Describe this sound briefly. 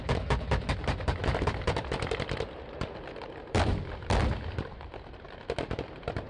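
Live-fire battle with sustained volleys of small-arms and machine-gun fire, many shots overlapping, and heavier booms among them.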